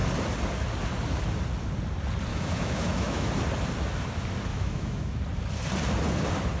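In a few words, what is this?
lake waves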